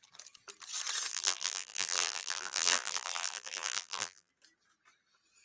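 Foil trading-card pack wrapper crinkling and tearing as it is torn open by hand. The crinkling starts about half a second in, runs for about three and a half seconds, then stops, leaving only faint rustles of the cards being handled.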